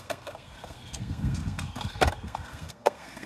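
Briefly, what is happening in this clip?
Skateboard riding a concrete bowl: the wheels rumble on the concrete, with sharp clacks as the wheels and trucks strike the coping and the board hits the surface.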